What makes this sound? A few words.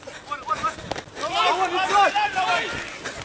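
shouting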